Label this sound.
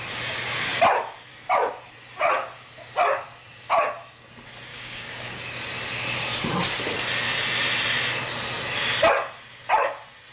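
dog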